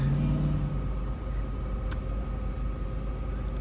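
Car engine idling, a steady low rumble heard from inside the cabin, with one faint tick about two seconds in.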